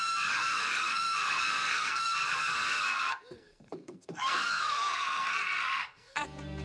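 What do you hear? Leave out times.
A man screaming in terror: two long, high-pitched screams.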